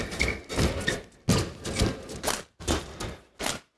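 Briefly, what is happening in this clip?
Badminton rackets striking a shuttlecock in a fast rally: a string of sharp hits at uneven intervals, broken by a few stretches where the sound drops out altogether.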